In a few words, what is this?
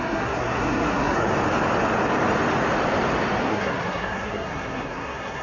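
ocean waves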